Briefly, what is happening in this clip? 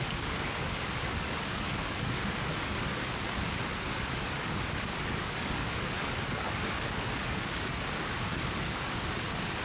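Steady, even rushing hiss of the surroundings.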